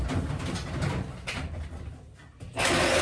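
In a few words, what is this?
power tool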